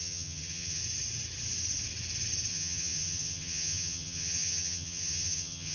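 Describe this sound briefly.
Evening chorus of insects.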